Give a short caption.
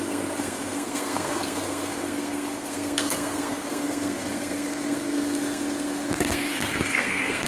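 Mutton curry bubbling in a clay pot over a high gas flame as its water cooks off, with a metal ladle clinking against the pot a few times.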